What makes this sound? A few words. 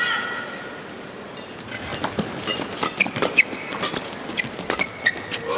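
badminton rally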